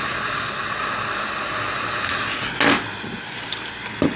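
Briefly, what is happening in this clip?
Butane jet-torch lighter flame hissing steadily as it heats an aluminum seam.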